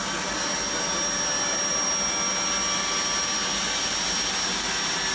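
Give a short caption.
Vector Revolution 180 CNC contour edgebanding machine running: a steady rushing noise like suction or blowing, with a high, constant whine and a low hum under it.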